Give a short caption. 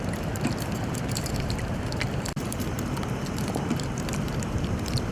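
Outdoor ambience in falling snow.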